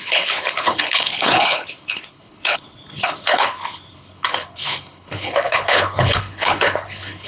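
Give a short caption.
Irregular clicks and taps of a bench grinder's wheel guard cover and clear plastic eye shield being handled and fitted into place.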